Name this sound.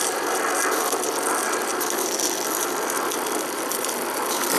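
model steam boat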